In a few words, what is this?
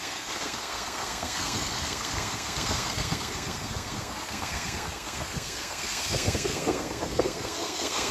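ocean waves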